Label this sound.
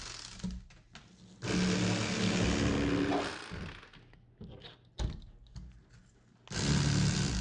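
electric fillet knife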